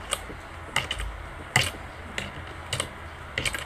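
A pencil writing on paper on a wooden tabletop, giving short, irregular taps and scratches, about eight in all.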